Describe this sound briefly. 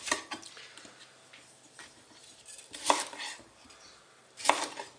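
Kitchen knife chopping fresh rhubarb stalks into small pieces on a wooden cutting board.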